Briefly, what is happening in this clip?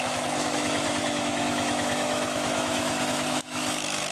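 Polaris Scrambler 500 ATV's single-cylinder four-stroke engine held at high revs as the quad spins donuts through mud, its pitch wavering with the throttle.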